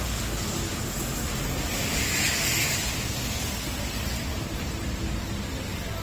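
Wet city street traffic: a steady low rumble under the hiss of tyres on rain-soaked asphalt, swelling and fading about two seconds in as a car passes.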